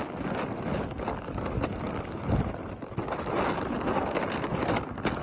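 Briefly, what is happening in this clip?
Wind buffeting the microphone: a loud, rough rushing noise that comes and goes in gusts.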